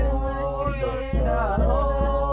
Lithuania - TU GERVAL, LADUTO (KETURINĖ)